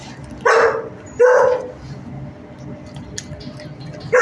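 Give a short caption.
A dog barking.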